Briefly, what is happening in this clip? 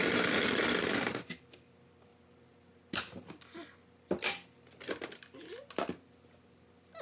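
Breville Sous Chef food processor running with two beets in its peeler.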